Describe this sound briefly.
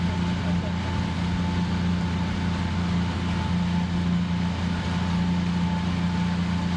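Boat engine running steadily at cruising speed.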